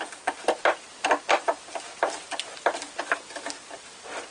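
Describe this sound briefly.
Screwdriver working screws out of a metal mounting yoke, with metal parts being handled.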